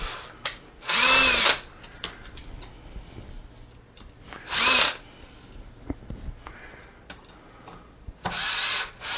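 Cordless drill/driver with a 4 mm hex bit backing screws out of a mobility-scooter transaxle's aluminium housing, in five short bursts. In each burst the motor spins up and winds down again. Small clicks come between the bursts.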